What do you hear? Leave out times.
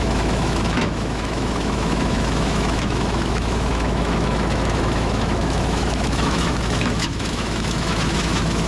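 Tractor engine running steadily under load while a rotary brush cutter shreds brush, with frequent cracking and snapping of woody stems.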